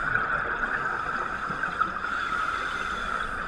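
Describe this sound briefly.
Underwater sound heard through a camera's waterproof housing: a steady muffled hiss with a constant mid-pitched band.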